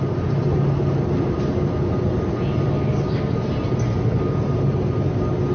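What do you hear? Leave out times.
Supermarket room tone: a steady low machinery hum with a thin steady high tone over it and a few faint clicks.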